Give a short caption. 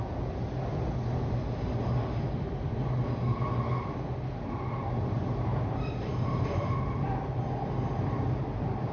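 TTC Line 2 subway train, a Bombardier T1, running between stations, heard from inside the car.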